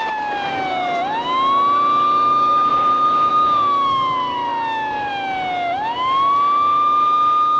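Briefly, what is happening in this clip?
Police car siren wailing: it holds a high tone, slides down.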